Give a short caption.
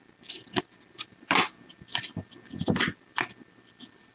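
Stack of trading cards being thumbed through by hand: a faint, irregular run of clicks and snaps as card edges slip and flick past each other.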